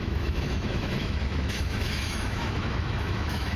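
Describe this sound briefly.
CN mixed freight train's boxcars and tank cars rolling past at trackside: steady noise of steel wheels running on the rails, with no break or change in level.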